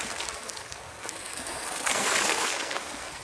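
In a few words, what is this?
lake waves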